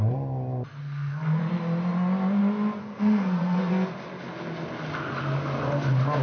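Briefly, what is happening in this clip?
Škoda Favorit rally car's four-cylinder engine driven hard, its note rising under acceleration and dropping at each gear change, over several edited passes with sudden cuts between them.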